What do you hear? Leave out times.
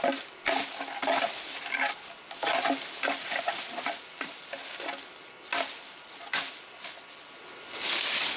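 A moose scapula raked through dense brush, scraping and crackling against the branches in irregular strokes with a few sharp cracks. It imitates a bull moose raking bushes with its antlers, a call used to challenge or attract moose.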